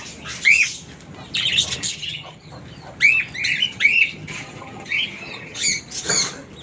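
Caged sun conures giving shrill, short screeching calls again and again, each one rising and falling in pitch.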